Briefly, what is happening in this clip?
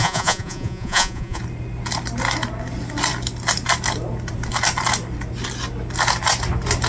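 Magnetic Rubik's cube being turned fast by hand: irregular runs of short plastic clicks and clacks as the layers twist and snap into place, with brief pauses between bursts.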